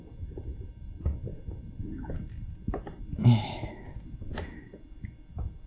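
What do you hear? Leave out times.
Plastic tiller housing and display panel of a mobility scooter being handled and fitted by hand: scattered light clicks, knocks and rubs of plastic against plastic and metal.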